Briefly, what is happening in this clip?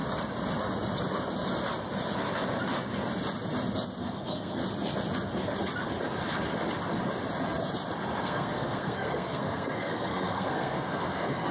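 Freight train cars (steel gondolas, a covered hopper, tank cars) rolling past: a steady rumble and rattle of steel wheels on rail, with frequent clicks as the wheels cross rail joints.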